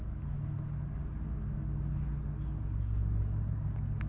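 Steady low mechanical hum, with a faint click about four seconds in.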